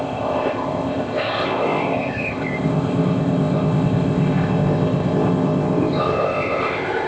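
KAI CC204 diesel-electric locomotive sounding its multi-tone horn twice, a short blast about one and a half seconds in and a longer one near the end, over the steady low rumble of the passing train.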